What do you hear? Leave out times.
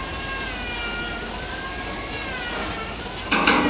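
Stiff bristle broom scrubbing soapy water across a wooden slab, a steady hiss.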